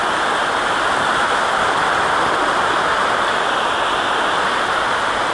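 Steady rushing of water flowing over a flooded concrete ford and spilling off its edge, an even hiss with no breaks.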